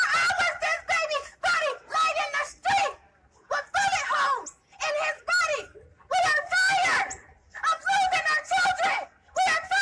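A woman's voice shouted through a handheld megaphone, loud and harsh, in short phrases broken by brief pauses.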